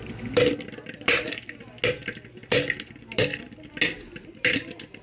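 A soft fired-clay brick fragment being pounded in a metal pot, about eight evenly spaced blows roughly one and a half a second. Each blow gives a sharp knock with a short ring from the pot, as the brick breaks into red crumbs.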